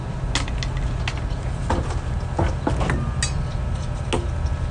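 Irregular light metallic clicks and taps, about nine of them, over a steady low rumble, from tools and metal being handled at the condensing unit's coil.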